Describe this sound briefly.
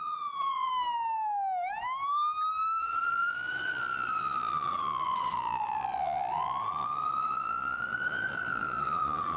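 FDNY EMS ambulance siren on a slow wail.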